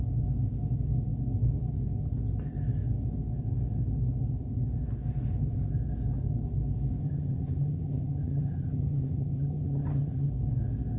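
Steady low rumble of a cruise-ship cabin's background hum, with faint soft rustling of a terry towel being rolled up on the bedspread.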